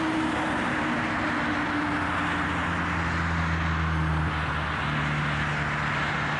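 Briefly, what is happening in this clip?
Airbus A320 jet airliner on final approach with its two IAE V2500 turbofans at low approach thrust.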